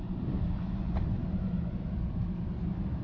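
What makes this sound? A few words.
vehicle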